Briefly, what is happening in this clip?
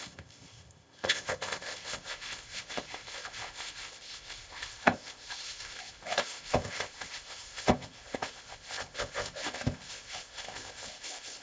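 Hand brush scrubbing the underside of a steel pickup hood: a continuous scratchy rubbing, with a few sharp knocks where the brush or hand strikes the hood, and a couple of short pauses.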